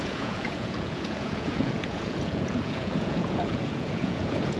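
Steady wind noise on the microphone, with waves lapping against a small fishing boat's hull on open sea.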